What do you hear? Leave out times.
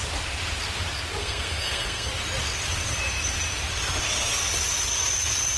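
Heavily loaded open freight wagons rolling slowly through a yard during shunting.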